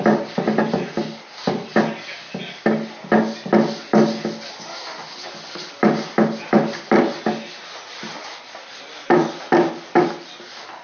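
Paste wax being buffed off a mold plug by hand: short rubbing strokes across the waxed surface in quick irregular runs, with a lull about eight seconds in.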